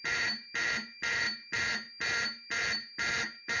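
Simplex 4051 fire alarm horn sounding in alarm, a loud blare pulsing on and off evenly about twice a second.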